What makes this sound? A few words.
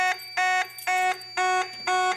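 fire alarm horn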